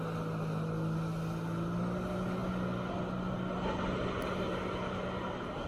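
Jet ski engine running steadily at speed over a constant rush of wind and water spray. The engine note drops away near the end, and a short thump follows.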